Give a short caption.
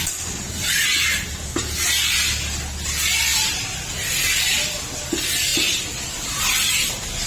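Milk squirting from a Murrah buffalo's teats into an aluminium bucket during hand milking.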